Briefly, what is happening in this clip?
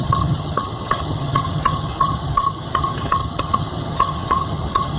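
Plastic pickleball tapped repeatedly straight up off a paddle.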